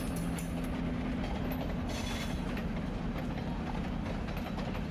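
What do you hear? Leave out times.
Passenger coaches of a diesel-hauled tourist train rolling past on jointed track, wheels clattering, with a few short high-pitched squeals.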